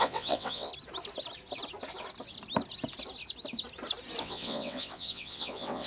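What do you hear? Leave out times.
A brood of newly hatched chicks peeping nonstop: many rapid, overlapping high-pitched peeps.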